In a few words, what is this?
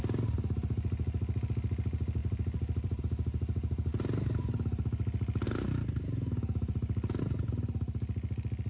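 scooter exhaust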